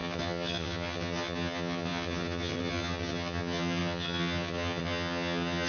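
Wood fire burning in a folding steel fire-box stove, crackling with a few sharp pops, the sharpest about half a second in and just past halfway, over a steady hiss.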